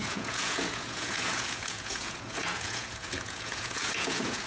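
Packaging crinkling and rustling in short, irregular crackles as new clothes are handled out of the box.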